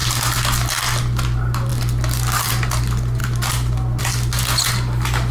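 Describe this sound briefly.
Foil card-pack wrappers crinkling and trading cards being handled, a run of irregular rustles and crackles with a few louder ones, over a steady low hum.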